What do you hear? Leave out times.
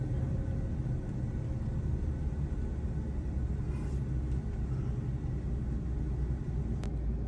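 Steady low rumble inside the cabin of an Airbus A330-200 as it taxis, from the engines at taxi power and the wheels rolling over the taxiway.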